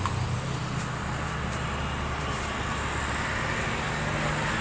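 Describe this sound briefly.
Street traffic going by.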